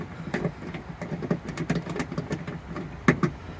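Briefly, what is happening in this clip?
Small, irregular metallic clicks and taps from a socket on an extension as a 10 mm bolt is unscrewed by hand from the seatbelt anchor.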